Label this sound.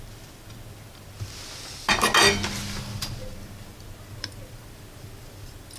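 metal tools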